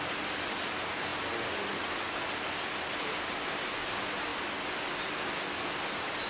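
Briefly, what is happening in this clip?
Steady rain falling on tree foliage, an even hiss with no letup.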